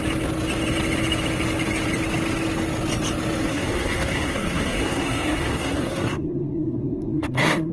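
Metal lathe running, its cutting tool turning a taper on a spinning part as the compound slide is fed by hand. The cutting noise stops abruptly about six seconds in, followed by a couple of quick knocks.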